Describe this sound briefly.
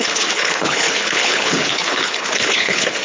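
A small open boat moving through choppy water: water splashing and slapping at the hull, with wind on the microphone and irregular clicks and rattles from the boat's fittings.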